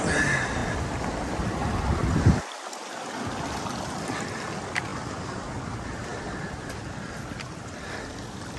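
Mountain creek water running, a steady rushing hiss, with wind rumbling on the microphone that cuts off suddenly about two seconds in. A few faint ticks sound over the hiss later on.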